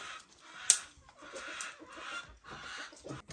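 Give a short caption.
Hens clucking, and dry brushwood twigs rustling and snapping as they are pushed into a clay tandoor.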